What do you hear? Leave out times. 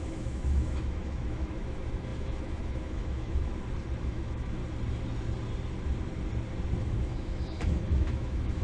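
Electric locomotive running along the track, heard from inside the driver's cab: a steady low rumble of wheels on rail with a steady hum over it, and a few faint clicks.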